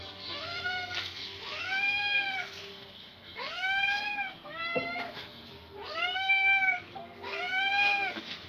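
Domestic cat yowling repeatedly at a freshly killed pigeon: a string of drawn-out calls that rise and fall in pitch, about one a second. There is a sharp click about halfway through and a short loud burst of noise near the end.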